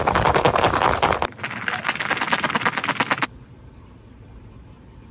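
Metal chopsticks briskly stirring sticky natto in a plastic tray, a fast, even run of wet clicks. It breaks off briefly at a cut, resumes, and stops abruptly a little after halfway, leaving faint room tone.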